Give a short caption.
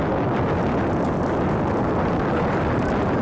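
Anak Krakatau volcano erupting: a steady, even rumbling noise with no separate blasts standing out.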